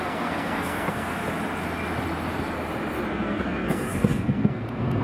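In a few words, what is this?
train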